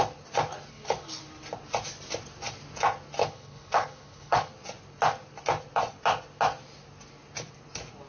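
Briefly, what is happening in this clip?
Kitchen knife chopping salted mustard greens on a wooden cutting board, mincing them fine: irregular knocks of the blade on the board.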